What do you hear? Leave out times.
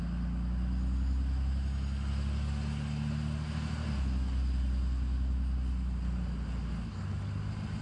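A 5.9 Cummins inline-six turbo-diesel in a 2005 Dodge Ram, heard from inside the cab while the truck pulls away.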